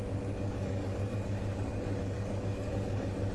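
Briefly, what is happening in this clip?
Diesel engine of a Sherp all-terrain vehicle running steadily as it drives, heard from inside the cab as a constant low drone.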